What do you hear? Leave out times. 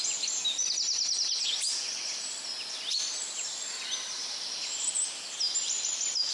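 Small songbirds chirping and singing in a busy chorus of short high calls and rapid trills, over steady background noise.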